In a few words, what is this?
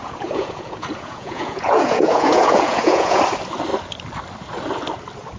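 splashing water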